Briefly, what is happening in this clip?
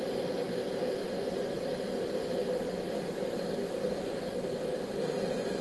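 Forge burner running with a steady, unbroken low rushing noise while a knife blade is brought back up to hardening heat just before the quench.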